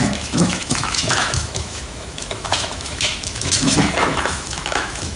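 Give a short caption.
Puppies and their mother dog play-fighting on a tiled floor: claws clicking and scrabbling on the tiles, with a few short growling sounds in between.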